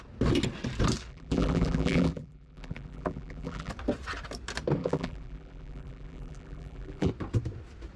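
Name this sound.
cordless drill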